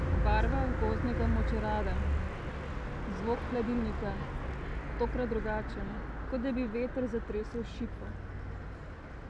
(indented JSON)
{
  "title": "cankarjeva cesta, ljubljana - street reading-fragment 2",
  "date": "2013-06-07 19:06:00",
  "description": "this sonorous fragment is part of Sitting by the window, on a white chair. Karl Liebknecht Straße 11, Berlin, collection of 18 \"on site\" textual fragments ... Ljubljana variation\nSecret listening to Eurydice 10, as part of Public reading 10",
  "latitude": "46.05",
  "longitude": "14.50",
  "altitude": "310",
  "timezone": "Europe/Ljubljana"
}